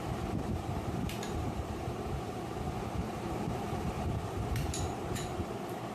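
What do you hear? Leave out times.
A metal spoon clinking lightly against a glass bowl several times as thick curd is scooped out and scraped off onto raw chicken pieces, over a steady background hum.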